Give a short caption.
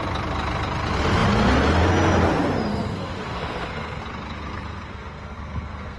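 Scania R400 truck's 400 hp Euro 5 turbo diesel idling steadily.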